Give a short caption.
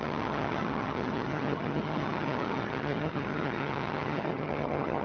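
Wind buffeting the microphone: a steady rushing noise with faint steady tones underneath.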